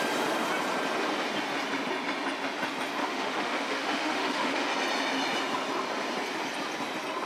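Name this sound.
steam train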